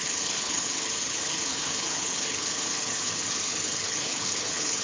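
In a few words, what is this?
machinery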